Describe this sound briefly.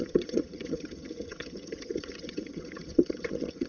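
Water moving and splashing.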